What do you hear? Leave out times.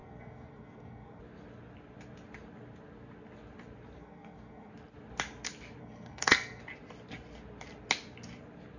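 Alaskan king crab shell cracking and snapping as it is broken apart to get at the meat: scattered sharp cracks and clicks, some in quick clusters.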